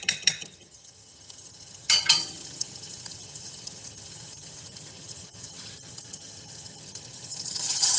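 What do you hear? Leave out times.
Crushed ginger and garlic with dry red chilies frying in sesame oil in a metal pot, a steady sizzle with a metal spoon clicking and scraping against the pot while stirring.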